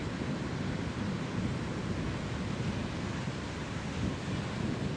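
Ocean surf breaking and washing up the shore, a steady rushing wash with no pauses.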